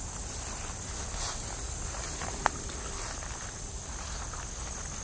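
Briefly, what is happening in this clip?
Steady high-pitched chorus of crickets.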